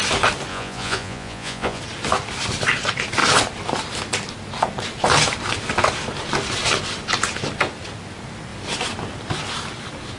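Sheets of printed collage paper rustling, sliding and tapping as they are leafed through and laid down on the desk. A run of short rustles that thins out near the end.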